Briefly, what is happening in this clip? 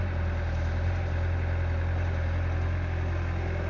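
Diesel engines of Eicher tractors and a Caterpillar excavator running steadily: a low, even drone with no revving.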